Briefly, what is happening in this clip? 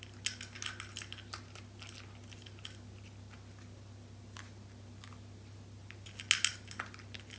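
A cat crunching dry kibble from its bowl: faint, irregular crisp crunches.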